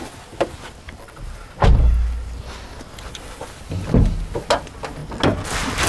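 A series of knocks and thunks from a Suzuki Jimny's doors, the loudest a heavy door slam about two seconds in, followed by several lighter knocks.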